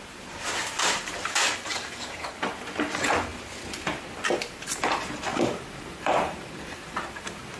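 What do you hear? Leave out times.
Irregular clicks and knocks of hard plastic parts being handled as the drain pan of a split air-conditioner indoor unit is unclipped and taken off.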